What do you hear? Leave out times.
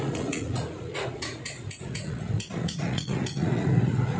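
Heavy cast-iron martabak pan knocking and clattering against the gas stove's grate as it is gripped and moved by hand.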